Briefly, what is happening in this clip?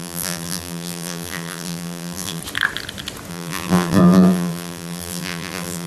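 White sauce poured from a stainless steel saucepan into a ceramic lasagna dish: faint soft clicks and small handling sounds.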